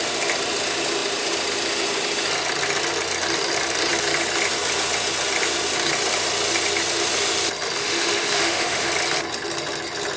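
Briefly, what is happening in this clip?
Drill press spinning a felt polishing wheel while a small titanium knife-handle spacer is held against it.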